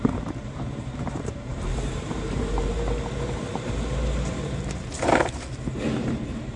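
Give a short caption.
Handling clicks and rustling as a pump hose nozzle is fitted into the air valve of an inflatable kayak's chamber, with a few sharp plastic clicks and one louder scuffing burst.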